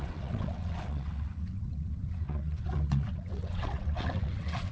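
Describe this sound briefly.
Steady low rumble of wind on the microphone, with sea water slapping and splashing against the boat's hull.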